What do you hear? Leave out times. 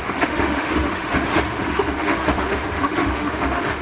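Asko 12605 front-loading washing machine running a rinse, its motor turning the drum with the wet towels and mop tumbling in a steady, uneven clatter.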